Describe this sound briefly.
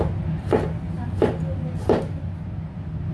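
Cleaver chopping tomatoes on a wooden board.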